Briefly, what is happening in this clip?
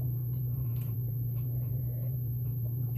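Soft chewing and a few faint mouth clicks from a mouthful of coconut cupcake.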